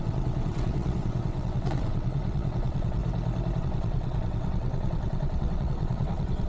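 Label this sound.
motorcycle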